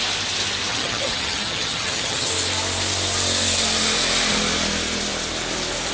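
Heavy tropical rain pouring steadily onto the road and the shelter roof, with the low hum of motorbike engines underneath; the hum changes as a motorbike passes close about three and a half seconds in.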